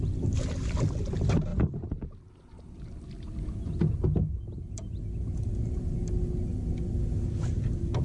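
Wind buffeting the microphone as a dense low rumble, dropping away briefly about one and a half to two and a half seconds in, with scattered clicks and knocks of fishing tackle on the kayak. A faint steady hum runs underneath and is clearest in the second half.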